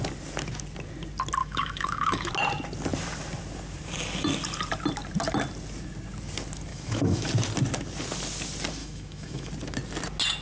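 Liquor poured from a bottle into small drinking glasses, with glass clinks and glasses and bottles knocked down on a table; a sharp clink about six and a half seconds in and another near the end are the loudest.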